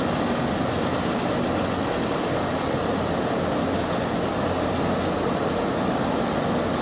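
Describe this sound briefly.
Steady low rumble of a 1,700-TEU container ship's engines as it passes close by, mixed with water and wind noise. A faint high steady buzz runs underneath.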